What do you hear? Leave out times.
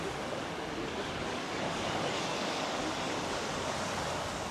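Small waves of a calm sea washing steadily onto a sandy shore.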